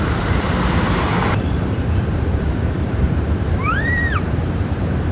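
A long-tailed macaque gives a single short coo, a clear meow-like call that rises and falls, about four seconds in. A steady low rumble runs underneath, and a hiss cuts off suddenly about one and a half seconds in.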